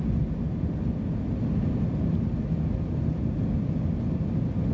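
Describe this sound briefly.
Airbus A321's jet engines at takeoff power, a steady loud low rumble heard from inside the cabin during the takeoff run and climb-out.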